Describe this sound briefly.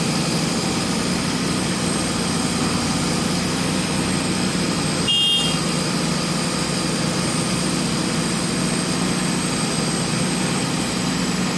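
Zoomlion ZR185 rotary piling rig's diesel engine running steadily.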